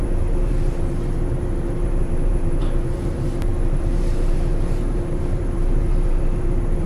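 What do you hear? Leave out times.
Inside a JR 107 series electric train car standing still.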